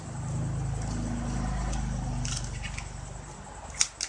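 A low motor rumble swells up, holds, and fades away over about three seconds, like a vehicle passing by. About two and a half seconds in, stiff plastic ribbon crinkles briefly under the hands.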